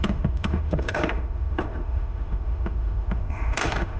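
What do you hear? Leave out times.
Plastic battery-case lid clicking and cracking as it is worked loose by hand: scattered sharp clicks throughout.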